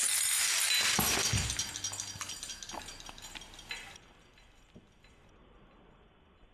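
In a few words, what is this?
crash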